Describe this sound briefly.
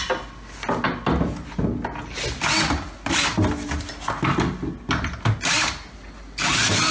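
DeWalt cordless drill driving self-tapping screws into a table-leg bracket, in two runs.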